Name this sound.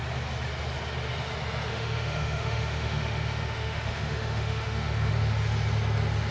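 tractor engine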